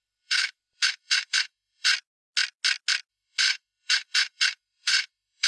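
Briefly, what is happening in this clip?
Clock ticking.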